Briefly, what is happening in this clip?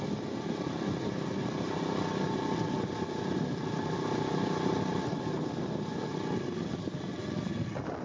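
Apollo 125cc pit bike's single-cylinder four-stroke engine running steadily while the bike is ridden, heard close up from a camera mounted on the bike.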